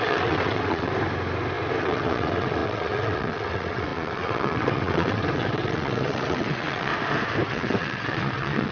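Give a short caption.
KTM 250 Adventure's single-cylinder engine running steadily as the motorcycle rides a dirt trail, under a constant rush of wind and road noise.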